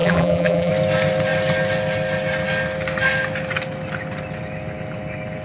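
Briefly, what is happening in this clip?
Steady electric hum of a small box fan in a chick brooder.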